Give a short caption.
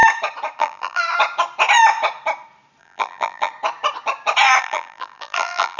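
Chickens clucking: a fast run of short clucks broken by about four louder, drawn-out squawks.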